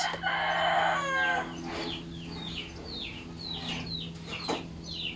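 A rooster crowing, then chickens clucking in a quick run of short, falling calls, about three a second.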